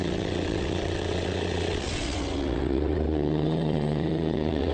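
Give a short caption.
Freightliner Classic XL semi truck's diesel engine pulling under way.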